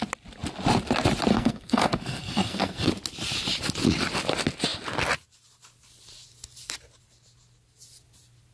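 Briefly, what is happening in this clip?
Handling noise inside a fabric tool bag.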